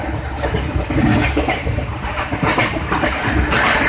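Passenger train running: a steady low rumble with irregular clicks and knocks from the wheels and coaches, and a louder clatter near the end.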